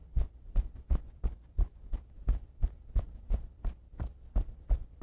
footsteps on a stone/concrete floor. It can also be looped.